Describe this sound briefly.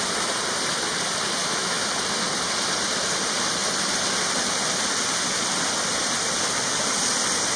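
Small waterfall: creek water pouring down a narrow rock chute in a steady rushing splash, growing gradually louder.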